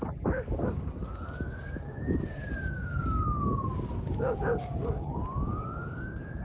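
A siren wailing: one tone that climbs, falls slowly for a couple of seconds, then climbs again near the end. A few short chirps come partway through.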